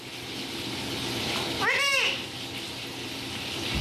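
Alexandrine parakeet giving a single short call about two seconds in, its pitch rising and then falling, over a steady background hiss.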